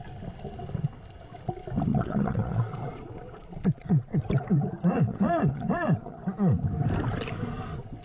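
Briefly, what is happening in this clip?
Underwater breathing of a diver on a regulator fed by a Brownie's tankless hookah system, heard up close.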